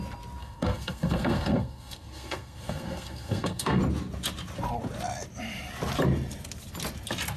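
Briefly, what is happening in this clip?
Hand tools and metal parts clanking and knocking while a power steering pump's bottom mounting bolt is removed and the pump is pried off the engine.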